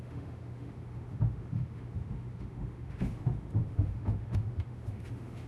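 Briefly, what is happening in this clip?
Steady low hum of a small aquarium pump.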